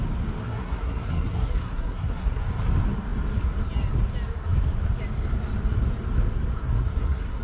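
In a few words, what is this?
ambulance siren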